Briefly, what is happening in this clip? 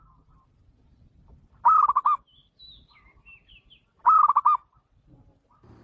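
Zebra dove (perkutut) lure call.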